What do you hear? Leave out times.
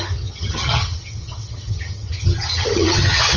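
Sea water surging into and draining out of a small rock cave at the water's edge, the cave 'breathing' with the swell: gurgling, sloshing water with low thuds.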